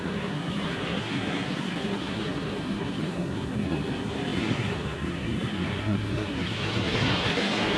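Small waves breaking and washing up a sand beach, swelling every few seconds, with wind rumbling on the microphone.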